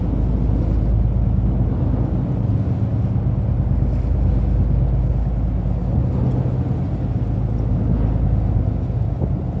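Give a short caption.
Low, steady engine drone of ships passing in the strait, with wind rumbling on the microphone.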